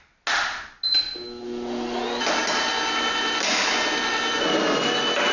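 A Comfee slow juicer's motor starting and running as it crushes strawberries: a steady whine with a high tone, and a couple of sharp knocks from the fruit in the chute.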